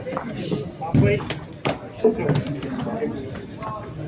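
Chatter of voices, with two sharp knocks, the first and loudest a little over a second in and the second just under two seconds in.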